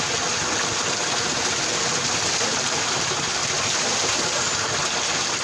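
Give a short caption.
Spring water pouring steadily from a bamboo pipe and splashing into a shallow rocky pool.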